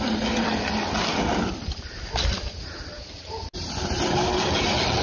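Mountain bike tyres rolling down a steep ramp, a rushing tread hum that swells as each rider passes, twice, with a sharp click about midway.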